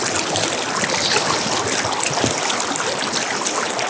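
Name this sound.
stream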